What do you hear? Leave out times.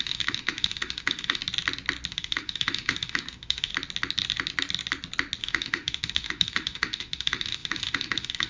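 Continuous fast typing on a Bulwark custom mechanical keyboard with Mode Obscura switches on an aluminium plate, its silicone dampening piece removed: a dense, unbroken run of keystroke clacks, brightest in the upper range.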